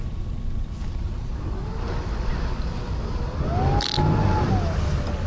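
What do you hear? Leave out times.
Light clicks and ticks of fishing tackle being handled while a soft jerk bait is rigged and scented.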